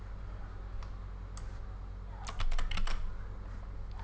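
Computer keyboard clicking: a single faint key click, then a quick burst of several key presses about two and a half seconds in, lasting under a second.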